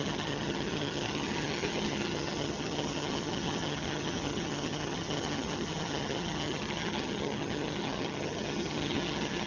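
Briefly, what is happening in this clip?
Steady rushing of water pouring from a concrete spillway pipe and splashing into a creek pool.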